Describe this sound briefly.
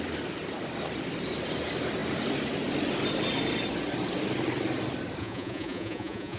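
Busy street traffic.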